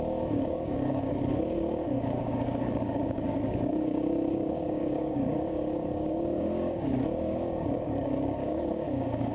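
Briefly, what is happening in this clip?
Honda CRF450X single-cylinder four-stroke dirt-bike engine running under throttle, its pitch shifting up and down.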